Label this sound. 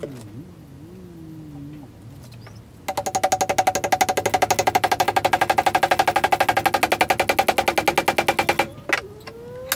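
power saw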